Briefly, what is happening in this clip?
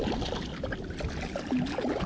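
Water splashing and sloshing beside a kayak as a small hooked fish thrashes at the surface and is reeled in on a spinning rod, with irregular louder splashes and handling noise from the rod and reel.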